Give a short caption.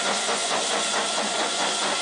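A steam locomotive working.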